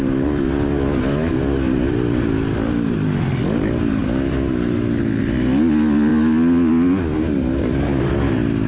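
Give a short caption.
Motocross bikes racing, their engines revving up and down over and over as they accelerate and shift on the track.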